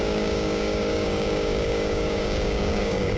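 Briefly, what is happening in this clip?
Motorcycle engine running at a steady speed, loud, over a constant rushing noise.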